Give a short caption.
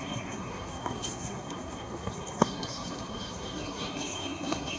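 Tennis balls struck by rackets and bouncing on a hard court: scattered sharp knocks.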